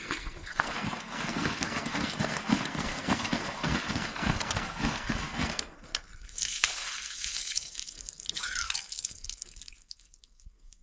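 Water from a tank tap splashing and sloshing into a bag held beneath it, then pouring out of the lifted bag onto the ground.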